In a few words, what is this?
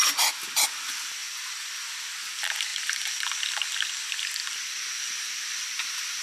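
cookware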